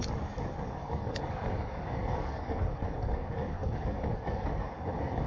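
Steady wind rush and road rumble on a handlebar-mounted GoPro's microphone as a road bike rolls along asphalt. Two short sharp clicks about a second apart near the start.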